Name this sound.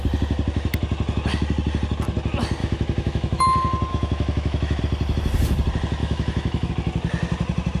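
motorcycle engine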